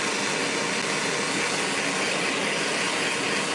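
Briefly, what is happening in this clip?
Handheld MAP-gas torch burning with a steady hiss as its flame sears the crust on cooked beef short ribs.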